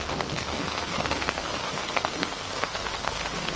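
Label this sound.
rain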